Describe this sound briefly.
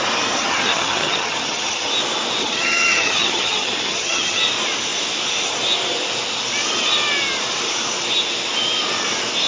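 Outdoor ambience: a steady high insect hiss, with short, arching bird chirps, often in pairs, scattered throughout.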